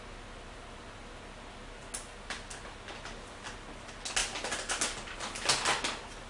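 Crackling and crunching from crisp cookie-crackers being handled and eaten: a couple of sharp clicks about one and a half seconds in, then a dense run of crisp crackles in the second half.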